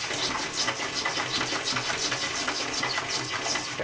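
A cat's claws and paws scratching and tapping rapidly against window glass, several quick scrapes a second, with a louder thump near the end as a paw strikes the pane.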